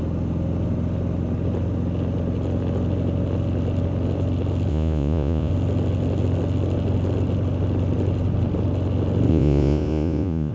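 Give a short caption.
2019 Triumph Street Scrambler's 900 cc parallel-twin engine idling with a fast, even exhaust beat.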